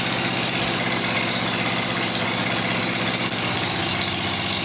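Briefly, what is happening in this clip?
Steady electrical hum of an arc-welding machine, with evenly spaced pitched lines that hold without change while a steel rod is welded onto a seized flywheel key.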